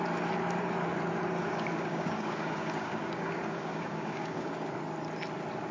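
Outboard motor of a small inflatable boat running steadily, slowly fading as the boat moves away.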